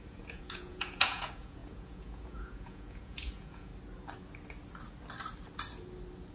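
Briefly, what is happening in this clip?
A person chewing a mouthful of pasta, with scattered short wet mouth clicks.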